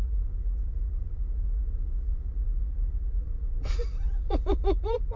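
A steady low rumble with a constant low hum under it. About three and a half seconds in come a breath and a few short voiced sounds from a person.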